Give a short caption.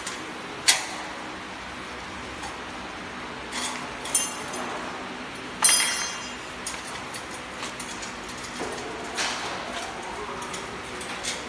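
Stainless-steel elevator frame parts and hand tools clinking and knocking during assembly: a few sharp metal strikes.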